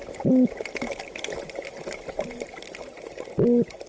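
Underwater recording of toadfish boatwhistle calls: short pitched calls, two loud ones about half a second in and near the end with fainter ones between, over a scatter of crackling clicks.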